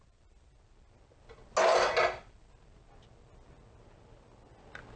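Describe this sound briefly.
Metal pots and pans being handled and set down.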